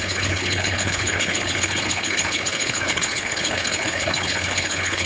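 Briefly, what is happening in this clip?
Small steam engine on a converted lawn tractor running steadily on high-pressure steam, with a fast, even mechanical clatter over a hiss.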